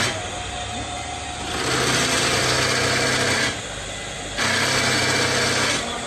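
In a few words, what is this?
power tool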